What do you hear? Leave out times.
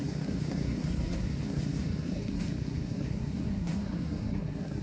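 Small gasoline garden tiller (mini cultivator) running steadily as its tines churn the soil.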